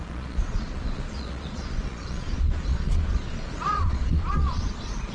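Outdoor ambience: small birds chirp faintly and high throughout, and two short rise-and-fall calls come about three and a half seconds in. Low rumbles and thumps of wind or handling on the microphone are the loudest part.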